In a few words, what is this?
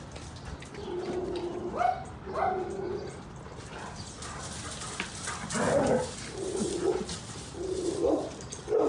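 dog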